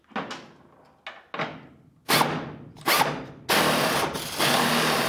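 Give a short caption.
Pneumatic air ratchet fired in a few short blips.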